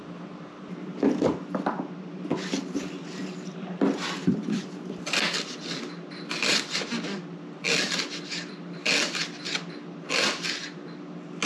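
Kitchen knife chopping rhubarb stalks on a cutting board: a series of short, crisp cuts, about one every second or so, over a faint steady hum.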